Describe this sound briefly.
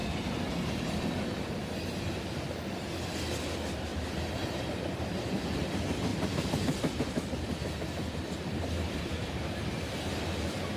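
Freight cars of a mixed freight train (covered hoppers, boxcars and tank cars) rolling steadily past close by: steel wheels running on the rails in a continuous rumble, with scattered clicks over the rail joints.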